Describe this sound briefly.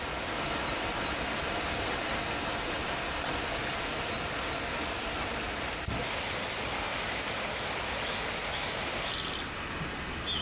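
Steady outdoor background noise on a canal bank.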